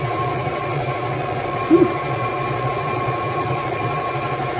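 Electric stand mixer running steadily at medium speed, creaming butter, sugar and eggs, its motor giving a steady hum with a faint whine. About two seconds in there is a brief, louder pitched sound that rises and falls.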